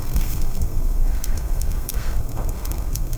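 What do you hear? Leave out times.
Kitchen work: scattered clinks and knocks of pots, bowls and metal utensils, irregular and sharp, over a low hum.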